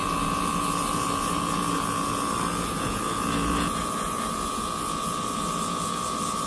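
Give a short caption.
Airbrush compressor running with a steady whine and hum, under the hiss of air and paint spraying from the airbrush as it dusts on a grainy sand-blow coat.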